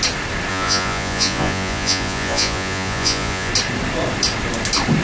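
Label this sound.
ticking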